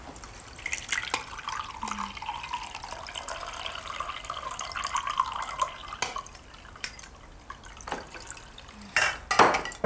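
Water poured from a glass carafe into a glass tumbler, a steady stream for about five seconds. A few sharp glass clinks come near the end.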